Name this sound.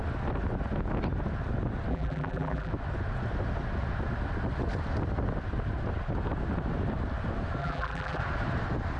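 wind noise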